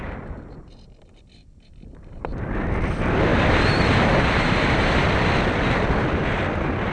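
Wind rushing and buffeting over the microphone of a small camera riding on a Parkzone Radian RC glider in flight. It fades to a low about one and a half seconds in, then swells back up and stays loud, tapering near the end as the glider's airspeed changes while it pitches between sky and ground.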